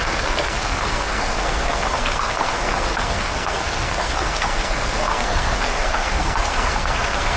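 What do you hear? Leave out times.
Steady trickle of water flowing in an irrigation canal, with many small splashy ticks over a low, even rumble.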